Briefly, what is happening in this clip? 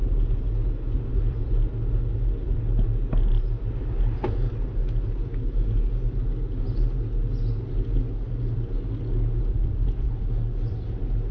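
Steady low rumble from a moving bicycle, heard on a bike-mounted GoPro: wind buffeting the microphone and tyres rolling on pavement.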